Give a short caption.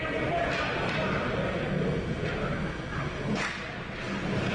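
Hockey-rink crowd noise: spectators talking and calling out.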